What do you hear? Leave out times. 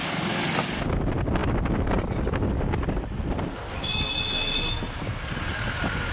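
A road vehicle on the move, with steady engine and road noise.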